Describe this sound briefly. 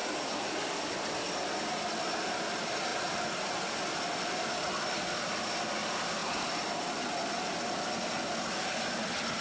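Twin-engine turboprop aircraft running.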